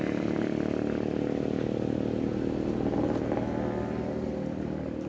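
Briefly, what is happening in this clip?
Motorcycle engine passing on the road, its running note fading gradually as it moves away.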